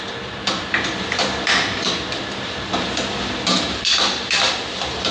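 A cooking utensil knocking and scraping against a pan while a thick tomato paste is stirred and heated. There are a dozen or so irregular clacks.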